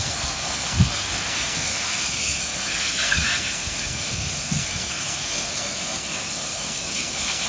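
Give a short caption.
Handheld garden hose spray nozzle hissing steadily as a fine jet of water washes mud off plastic toys, a toy helicopter held in the hand, with a few low bumps.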